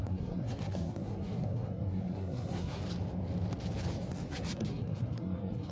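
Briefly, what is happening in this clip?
Heated spray-paint booth's air system running with a steady low rumble, overlaid by many short, irregular bursts of hissing.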